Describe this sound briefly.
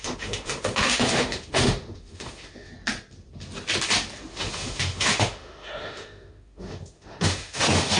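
Large cardboard guitar box being cut open and handled: packing tape slit and torn, cardboard scraping and rustling.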